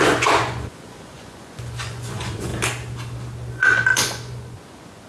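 Handling noise of a small plastic cosmetic tube: a rustle at the start, then a few small sharp clicks as its cap is worked off, the loudest about three and a half seconds in.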